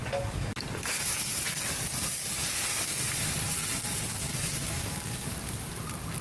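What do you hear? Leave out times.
Charcoal fire crackling with scattered pops and clicks.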